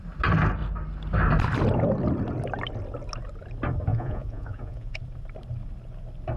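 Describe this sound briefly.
Wire box-style crab trap clanking and rattling as it is handled.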